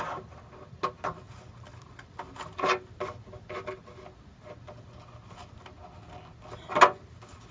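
Sheet-metal downspout being crimped with needle-nose pliers: scattered small clicks and creaks of the thin metal bending, with two louder crackles, one about three seconds in and one near the end.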